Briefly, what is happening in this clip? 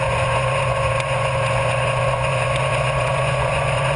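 Honda CBR1000RR Fireblade's inline-four engine running at a steady road cruise, its note creeping slowly higher in pitch, under a constant rush of wind and road noise.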